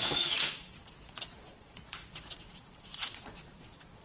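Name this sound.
power drill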